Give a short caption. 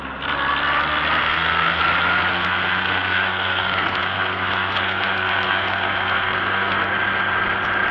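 Old farm tractor engine running under way, heard from on board.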